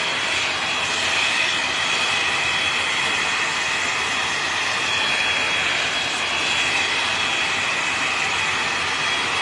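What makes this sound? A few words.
hair dryer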